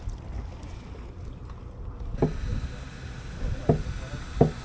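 Low steady rumble of a drifting party boat with wind on the microphone, and a few brief sharp sounds in the second half.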